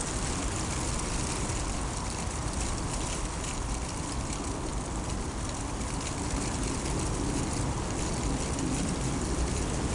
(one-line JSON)
{"title": "Tempelhofer Feld, Berlin - oak tree, wind, leaves", "date": "2015-01-03 15:15:00", "description": "Berlin, Tempelhof, old airfield area, location of the little oak tree revisited. cold and strong wind, rattling leaves\n(Sony PCM D50, DPA4060)", "latitude": "52.48", "longitude": "13.40", "altitude": "44", "timezone": "Europe/Berlin"}